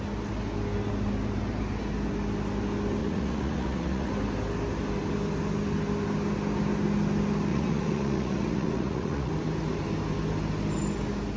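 Busy city street traffic with a steady, low engine hum from nearby vehicles.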